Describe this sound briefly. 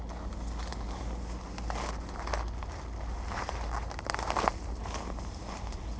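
Footsteps pushing through tall dry grass and reeds, with irregular rustling and crackling of the stems. Under it are a low wind rumble on the microphone and a faint steady hum.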